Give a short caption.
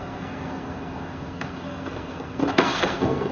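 Plastic fish crates being handled on a concrete quayside.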